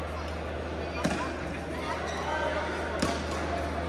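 Badminton rackets striking a shuttlecock in a rally: two sharp cracks about two seconds apart, over the steady hum and voices of a large hall.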